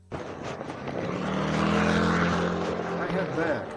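A low, steady engine drone that builds to its loudest about two seconds in and then fades, after a brief silent dropout at the start.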